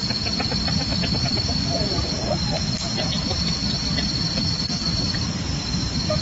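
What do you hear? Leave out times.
Red junglefowl (wild chickens) clucking softly.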